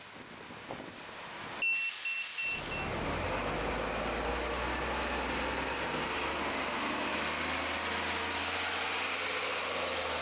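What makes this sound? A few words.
bus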